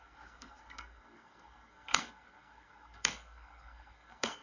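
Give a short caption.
Hard plastic cube stands clacking as they are set down on a wooden table and knocked into place against one another. About a dozen sharp clacks come at uneven intervals, with a few lighter clicks as the stands are nudged together.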